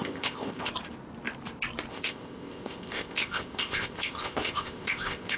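A person chewing sauced boneless fried chicken close to the microphone: faint, irregular wet clicks and small crunches, several a second.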